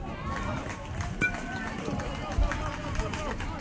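Several spectators' voices calling out at once during a youth baseball play, with one sharp knock about one and a half seconds in.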